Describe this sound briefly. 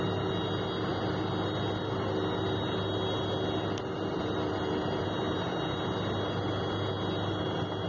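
Steady drone of a vehicle travelling at speed, heard from inside: engine and road noise with a thin, steady high whine over it, unbroken throughout.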